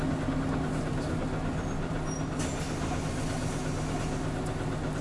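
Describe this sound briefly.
Hino Blue Ribbon City Hybrid city bus under way, heard inside the passenger cabin: its diesel-hybrid drivetrain running steadily.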